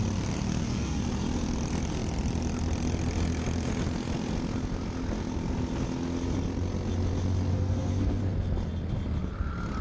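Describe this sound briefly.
Briggs & Stratton LO206 single-cylinder four-stroke kart engine running hard at racing speed, its pitch rising and falling as the kart accelerates and lifts through the corners, with other karts' engines close by.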